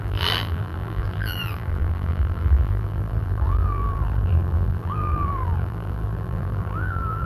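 Young kittens mewing: four short, high cries spaced about a second and a half apart, the first one higher than the rest. They are the hunger cries of very young kittens being bottle-fed.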